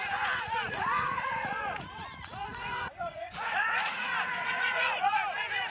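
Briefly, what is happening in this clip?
Several people shouting and yelling excitedly at once as racehorses break from the starting gate, with a few sharp cracks among the voices.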